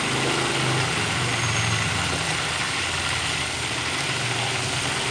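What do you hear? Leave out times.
Chicken drumsticks deep-frying in a pot of hot oil, a steady sizzle, over a steady low hum.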